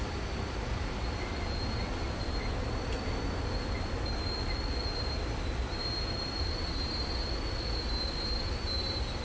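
A railroad train rolls by with a steady rumble and a thin, high wheel squeal that wavers and comes and goes, strongest past the middle.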